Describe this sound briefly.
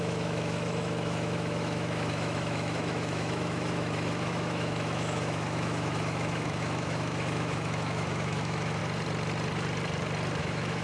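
Wheel Horse D-180 garden tractor's engine running steadily under load, driving a rear rototiller through its PTO clutch as the tines churn the soil.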